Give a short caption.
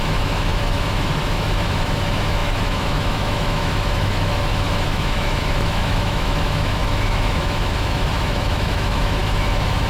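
Steady background hum and hiss, like a fan or air conditioner running.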